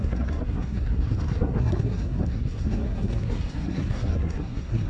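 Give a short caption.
Mountain bike riding fast down a dirt singletrack: a steady wind rumble on the microphone, with tyre noise and a running clatter of knocks and rattles from the bike over rough ground.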